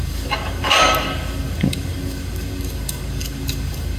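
Metal clicks from a thin steel release rod and its fittings being handled against a steel lift post, with one sharper clank about a second in and a few faint ticks after, over a steady low hum.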